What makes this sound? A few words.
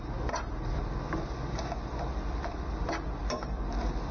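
spoon and pan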